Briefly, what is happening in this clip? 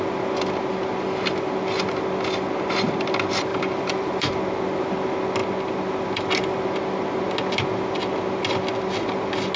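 Scattered small clicks and taps of a screwdriver working the mounting screws of a circuit board on an LCD monitor's metal chassis.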